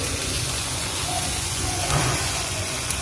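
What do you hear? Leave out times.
Potato stuffing sizzling steadily in a non-stick frying pan as it is stirred with a spatula, with a few faint clicks of the spatula against the pan.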